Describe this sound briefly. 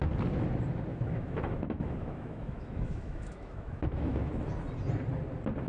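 Aerial firework shells bursting.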